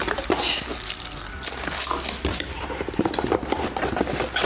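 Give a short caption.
Cardboard packaging being handled: box flaps opened and a cardboard insert pulled out, with many irregular rustles, scrapes and knocks, and the crinkle of the plastic bag wrapped around the coffee maker.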